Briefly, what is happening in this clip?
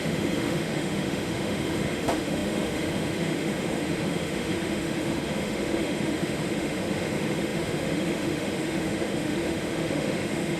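Butane canister torch burning with a steady rushing hiss. A few sharp metallic clicks come through it.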